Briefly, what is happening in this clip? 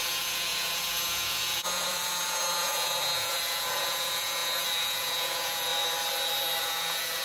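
Small corded angle grinder with a cutting disc running and cutting through a soft plastic honeycomb mesh grille sheet: a steady high motor whine with the hiss of the disc in the plastic.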